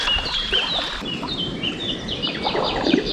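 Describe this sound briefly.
A songbird singing a run of short, quickly repeated high notes, over the faint wash and dips of kayak paddles in river water.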